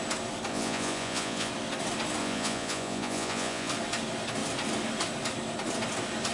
Sandra Johnson talking in the Shetland College UHI, Gremista, Lerwick, Shetland Islands, UK - Sandra Johnson explains how machine-knitted pieces are linked together using linking machines
This is Sandra Johnson talking about linking machine-knitted pieces together after they have come out of the Shima machine. The linking machine has loads of tiny hooks, which each take one stitch from the knitting. The pieces are then sewn together through these stitches by the linking machine. Sandra is explaining how the cardigan she is working on will be joined together, and I am asking her about the whole process. In the background, the shima machine churns on. This is where Sandra works as a linker; she also has a croft in Yell and her own flock of Shetland sheep. I loved meeting Sandra, who has a hand in every part of the wool industry here on Shetland, from growing the wool at the start, to seaming up knitted garments at the end. Recorded with Audio Technica BP4029 and FOSTEX FR-2LE.
6 August 2013, 12:46